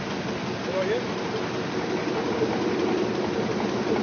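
Koenig & Bauer Rapida 106 sheetfed offset printing press running in production: steady mechanical running noise with a low hum.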